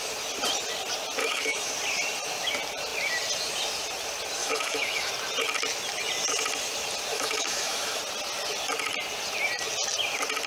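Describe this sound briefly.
Painter's tape being peeled off a pickup's plastic side-marker reflector and grille surround: scattered short crackles and rips over steady outdoor background noise, with birds chirping.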